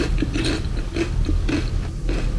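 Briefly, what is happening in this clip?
Seaweed-and-salt potato chips being chewed, a quick run of small crunches.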